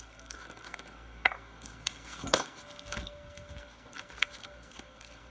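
Handling noises of paper crafting: scattered light clicks, taps and paper rustles as fingers arrange a paper flower and its wire stamens and move a sheet of paper and a small jar of glitter on a tabletop. The sharpest clicks come about one and a half to two and a half seconds in.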